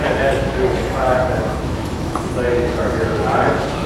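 Indistinct voices talking in a large hall.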